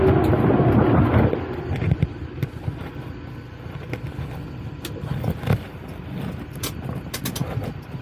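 A vehicle driving on the road, loud for the first second and a half and then dropping away to a quieter running noise, with scattered sharp clicks and knocks.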